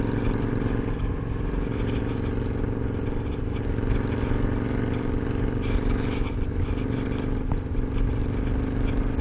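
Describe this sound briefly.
Twin-cylinder cruiser motorcycle engine heard from the rider's seat.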